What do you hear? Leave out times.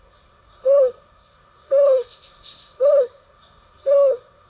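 Male Narina trogon calling.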